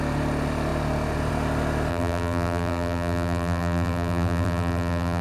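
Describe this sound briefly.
K-Lion Commander 200 ATV engine running steadily under way on a dirt track.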